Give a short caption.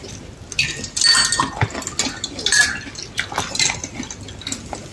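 Salad being eaten: a fork scraping and clinking in a glass bowl and mouthfuls being chewed, as irregular clicks and short scrapes.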